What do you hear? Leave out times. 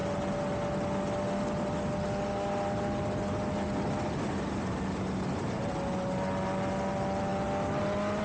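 A sport motorcycle engine running at road speed, heard from on board with heavy wind rush over the camera.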